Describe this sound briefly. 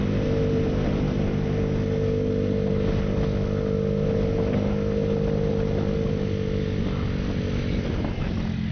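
A motorcycle engine running at a steady cruising pitch.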